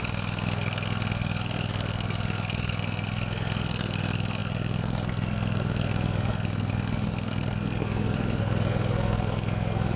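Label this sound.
lawn mower engine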